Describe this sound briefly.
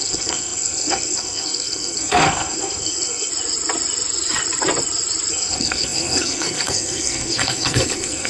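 Steady high-pitched insect trilling, with scattered knocks and clicks, a few of them sharp.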